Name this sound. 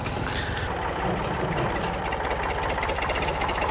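tractor engine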